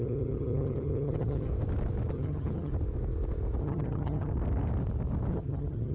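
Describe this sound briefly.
Motorcycle engine running steadily while riding, with heavy wind buffeting on the microphone.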